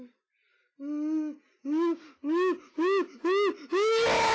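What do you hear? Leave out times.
A person's voice doing a mock zombie moan.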